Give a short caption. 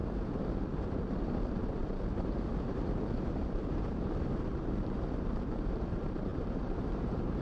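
Kawasaki Versys 650 parallel-twin engine running steadily at highway cruising speed, with a constant rush of wind over the camera microphone.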